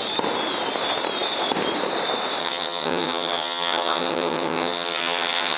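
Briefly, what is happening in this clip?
Dense, unbroken crackle and popping of many fireworks and firecrackers going off all over a city.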